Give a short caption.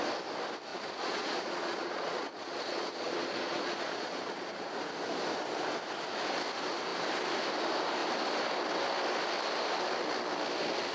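Wind noise buffeting the microphone over the steady whine of a Boeing 737-800's jet engines at taxi power.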